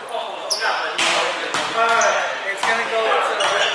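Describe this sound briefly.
Volleyball play: a volleyball struck by hands and forearms in serves, passes and hits, with players' voices calling out. The sounds echo in a gymnasium.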